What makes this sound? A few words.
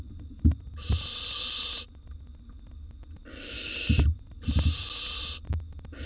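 barn owl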